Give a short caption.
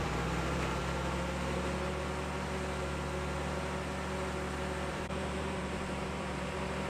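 Engine of a large boom-type container handler (reach stacker) running.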